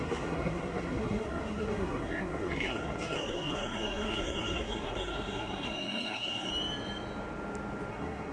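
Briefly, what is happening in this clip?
MBTA Red Line subway train running into a platform: a steady rumble of wheels on rail with scattered clicks as the cars pass.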